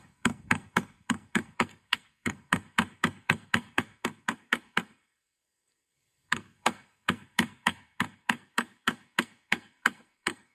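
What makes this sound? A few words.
hammer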